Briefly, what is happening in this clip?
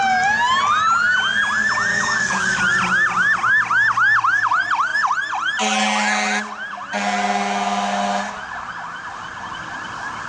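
Fire engine siren switching from a slow wail to a fast yelp.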